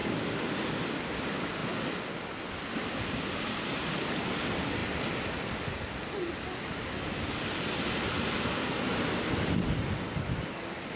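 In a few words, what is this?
surf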